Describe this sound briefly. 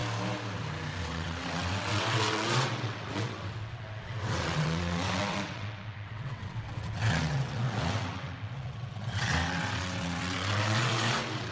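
Monster truck engine revving hard again and again, its pitch rising and falling.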